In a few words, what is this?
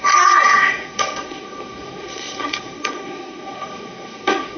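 child voice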